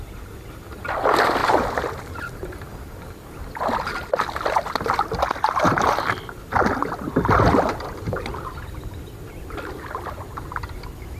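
Water splashing and sloshing in several bursts as a freshly hooked bass thrashes at the surface beside a kayak while it is fought.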